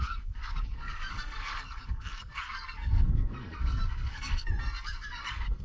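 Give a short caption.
A flock of greater white-fronted geese (specklebellies) calling: many high, overlapping calls over a low rumble of wind on the microphone.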